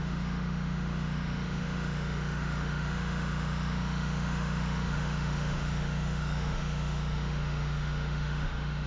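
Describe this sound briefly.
Toro zero-turn mower running steadily with its blades engaged, mulching leaves: a constant engine hum under an even rushing of the cutting deck.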